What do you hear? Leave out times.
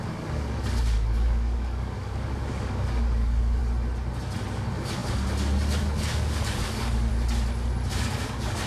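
Cabin noise of a moving Alexander Dennis Enviro500 MMC double-decker bus.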